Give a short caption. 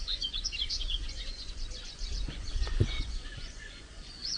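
Several songbirds singing: a steady run of short, high chirps and trills, faint overall, over a low rumble that swells a few times.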